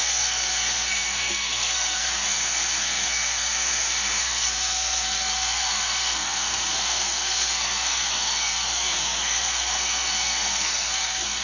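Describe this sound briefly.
Corded electric dog-grooming clippers running steadily with a high whine as they cut through a miniature schnauzer's coat.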